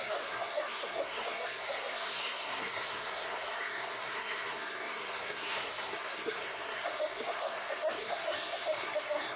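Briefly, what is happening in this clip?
Steady running water, with a rhythmic pulsing animal call that comes and goes and faint high chirps over it.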